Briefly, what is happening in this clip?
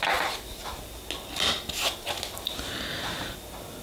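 Light clicks and taps of nail-stamping tools being handled on a tabletop.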